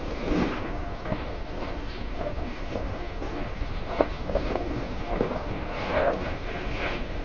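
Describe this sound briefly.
Footsteps on a concrete walkway, irregular and soft, under a steady low hum.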